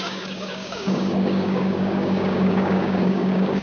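PT boat engine running at speed, a steady drone that grows louder about a second in, as the boat runs under remote control with no crew aboard.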